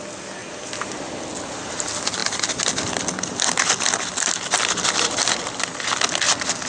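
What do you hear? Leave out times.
Footsteps scuffing and crunching on gritty concrete.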